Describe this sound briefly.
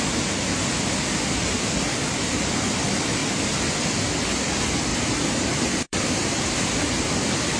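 Water from an overflowing dam pouring over its spillway: a steady, loud rush of falling water.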